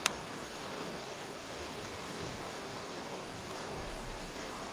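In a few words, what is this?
creek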